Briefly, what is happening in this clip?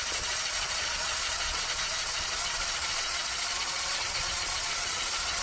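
Small electric motor and gears of a radio-controlled scale car whining steadily while it drives, with tyres rattling over a rough concrete path.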